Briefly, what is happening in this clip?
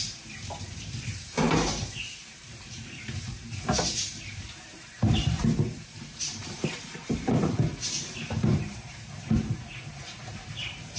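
Dishes being washed by hand in a stainless steel kitchen sink: tap water running, with frequent irregular clinks and clatters of crockery against the sink and each other.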